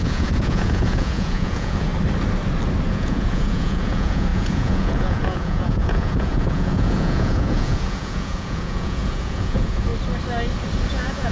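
A car being driven: a steady low rumble of road and wind noise, with a sharp click about five and a half seconds in.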